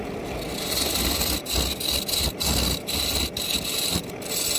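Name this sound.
wood lathe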